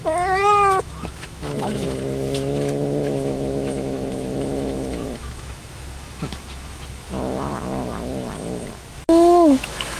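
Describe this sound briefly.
Young cats meowing.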